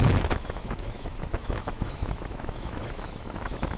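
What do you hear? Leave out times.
BMW K1200R Sport's inline-four engine on the move, with wind buffeting the camcorder's microphone.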